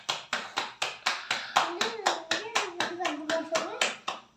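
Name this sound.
dough patting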